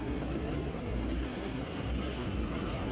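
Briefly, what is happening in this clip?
Steady outdoor rumble and hiss of wind on the microphone and distant ocean surf, with faint traffic of Jeeps driving along the beach below.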